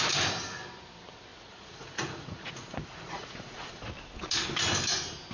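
Metal rattling and clanking of a wire-mesh cage live trap as its drop door is handled and set: a sharp cluster of clatters at the start and another about four and a half seconds in, with a few light ticks between.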